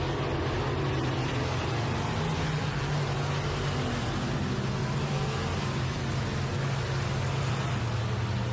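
A pack of dirt-track modified race cars running laps together, their V8 engines a loud, steady blended drone.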